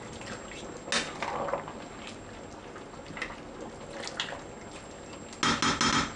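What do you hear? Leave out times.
A plastic spatula stirring a thick cabbage and meat stew in a large stainless steel pot, with occasional knocks against the pot.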